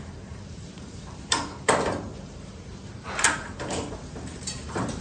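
Hand tap cutting threads into the steel cart frame, turned by a tap wrench: a series of about six short scraping creaks as the tap bites and grinds through the metal. The tap is binding, the hard going of tapping a tight hole.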